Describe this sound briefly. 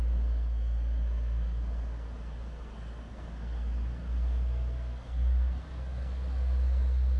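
Diesel engine of a loaded river cargo barge running under power as it pulls out of a lock, a deep steady drone.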